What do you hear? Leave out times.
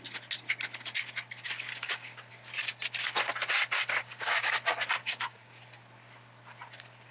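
Straight-edged razor blade in a scraper handle scraping and shaving 3D-printed plastic parts to clean off leftover support material.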